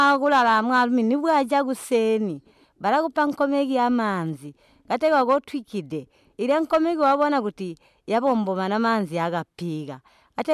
Simatelele, Binga, Zimbabwe - Banene, tell me about the traditional removal of the front teeth...
A community elder at Simatelele Ward, Elina Mumpande talks about a traditional custom among the Tonga people of removing the front teeth of girls. She explains the custom saying that it was done among the BaTonga when they lived at the river to recognize each other as belonging to the tripe.
a recording by Ottilia Tshuma, Zubo's CBF at Simatelele; from the radio project "Women documenting women stories" with Zubo Trust, a women’s organization in Binga Zimbabwe bringing women together for self-empowerment.
Regina Munkuli asked the same question to Samuel Mwiinde, historian at Chief Siansali's court.
Zambia, 15 July 2016